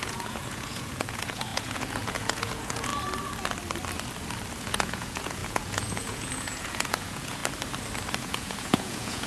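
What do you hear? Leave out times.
Steady rain falling, with many sharp ticks of drops striking nearby surfaces.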